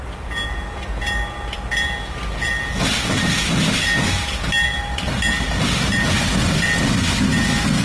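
CSX diesel locomotives running light, with no cars, approach and pass close by. Their low engine rumble and wheel noise swell up about two and a half seconds in. Throughout, a high ding repeats steadily about twice a second.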